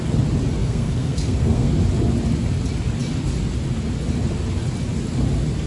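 Thunder rumbling low over steady heavy rain, the rumble swelling about half a second in and easing off slowly.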